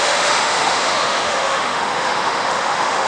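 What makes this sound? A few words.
waves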